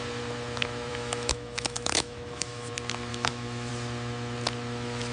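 Clear plastic film crinkling and crackling under gloved hands as tape is handled and pressed onto it, a cluster of sharp crackles about one and a half seconds in and a few scattered clicks after. A steady hum runs underneath.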